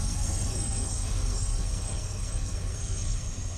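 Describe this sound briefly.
Double-stack intermodal freight train rolling past: a steady rumble of wheels on rail with some clickety-clack.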